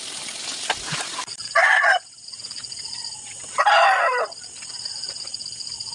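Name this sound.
rooster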